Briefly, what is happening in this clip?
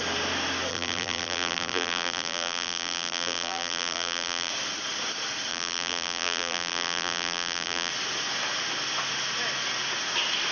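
Steady, loud rushing hiss of the cargo hold of a military transport aircraft.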